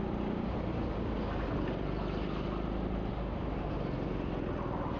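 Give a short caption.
Go-kart engines running steadily as the karts race, heard from on board one of them.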